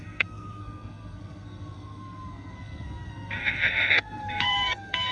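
A distant fire apparatus siren sounding one long wail that falls slowly in pitch, over steady road-traffic hum. Near the end come three short bursts of radio-scanner static and tones.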